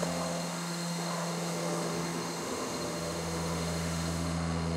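A steady low electrical hum with a few faint higher tones above it.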